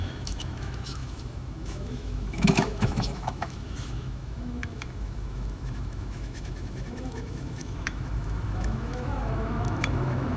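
Light scratching and small clicks of a soldering iron and solder wire being handled and brought to a PS4 controller's circuit board, with a short clatter about two and a half seconds in, over a steady low hum.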